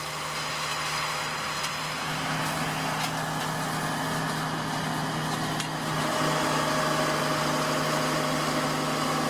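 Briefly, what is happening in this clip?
Engine of a converted Agrifac ZA-215 self-propelled beet harvester running steadily as it plants celeriac with a 12-row Ferrari Futura automatic planter and a power harrow.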